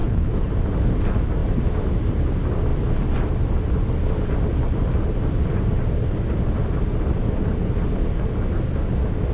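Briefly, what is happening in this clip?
Steady low rumble of road and engine noise inside a lorry cab cruising on the motorway.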